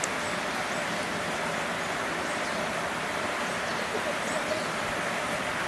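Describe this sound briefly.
Steady outdoor background hubbub, with a murmur of distant voices and no sound standing out from it.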